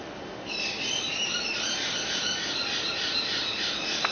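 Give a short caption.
Five-week-old yellow-shouldered Amazon parrot chick chirping.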